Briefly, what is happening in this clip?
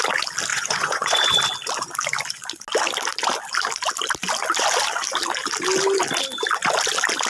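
Pond water splashing and churning as magur catfish (walking catfish) thrash at the surface, a dense run of small, irregular splashes and trickles.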